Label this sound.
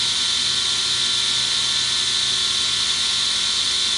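table saw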